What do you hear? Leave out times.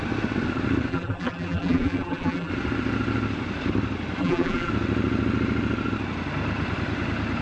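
Triumph Scrambler 1200 XC's parallel-twin engine under way in traffic, heard from the rider's seat, its pitch rising under throttle and dropping back again and again as it accelerates and eases off.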